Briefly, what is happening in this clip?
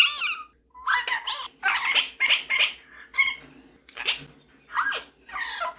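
Superb parrot chattering in short bursts of calls and gliding whistles.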